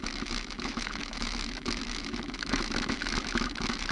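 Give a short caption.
Steady rushing noise with constant small rattles and clicks from a camera carried over a bumpy dirt path, and a steady low hum underneath.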